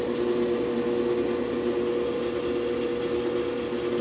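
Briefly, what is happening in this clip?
Benchtop drill press running with a steady motor hum while a brad point bit bores holes through a pattern and plywood.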